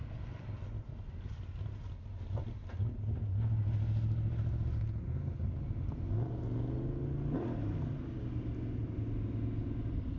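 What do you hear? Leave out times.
Camaro GT1 race car's V8 engine accelerating hard.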